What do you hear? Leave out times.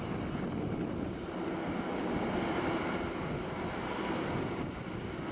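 Airbus A320 jet engines running at idle, a steady rushing noise.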